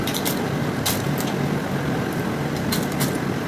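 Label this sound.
engine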